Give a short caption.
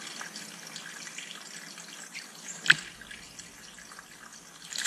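Bluebird bathing in a shallow pond, flapping its wings in the water: several bouts of splashing.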